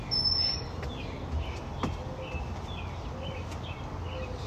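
Birds chirping, with one short, high, steady whistle-like tone about a third of a second in that stands out over the softer repeated chirps.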